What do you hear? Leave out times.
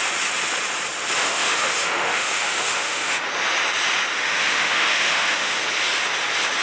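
Oxy-acetylene cutting torch running with a steady hiss as it burns through a seized ball joint nut and cotter pin on a truck's front axle steering knuckle.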